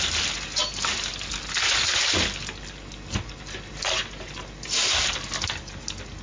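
Plastic wrapping crinkling as bunched Japanese green onions are handled, with two louder rustles, about two seconds in and about five seconds in, and a few light knocks between.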